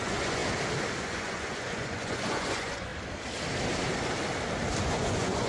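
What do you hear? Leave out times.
Small lake waves washing in over a pebble beach.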